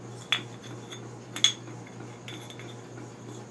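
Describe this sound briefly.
Two metal ice cream scoops tapping and clinking against each other: a few dozen light metallic clicks, each with a brief ring, spaced irregularly. A faint steady low hum runs underneath.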